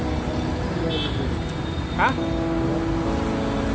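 Steady street traffic rumble, with a vehicle engine's hum joining about three seconds in.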